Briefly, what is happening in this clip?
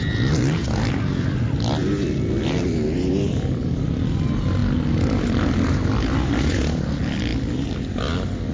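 Motocross dirt bikes racing round a dirt track, their engines revving and changing pitch as they accelerate and pass.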